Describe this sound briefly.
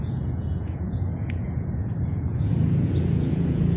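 Outdoor ambience: a steady low rumble, likely distant traffic, with a few short bird chirps above it.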